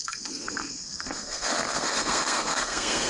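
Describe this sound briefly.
Water sloshing and splashing in a blue plastic gold pan as it is dipped and swirled in a shallow stream, with gravel rattling against the pan while the sample is washed down.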